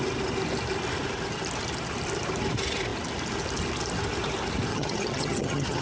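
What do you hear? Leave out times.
Water lapping and trickling, over a faint, steady hum from the engines of a large motor yacht moving slowly past.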